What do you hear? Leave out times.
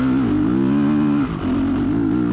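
Dirt bike engine running under the rider.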